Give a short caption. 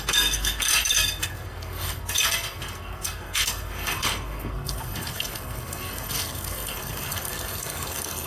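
Kitchen utensils clinking and scraping against dishes and pots in irregular clusters of short clatters, with a few sharper knocks standing out.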